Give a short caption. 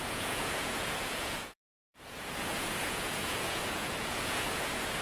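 Loud steady roar of wind buffeting the microphone together with water rushing past the hull of a moving boat.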